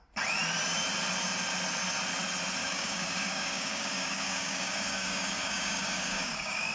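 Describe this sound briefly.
Electric food processor motor running as it purees cooked saag greens.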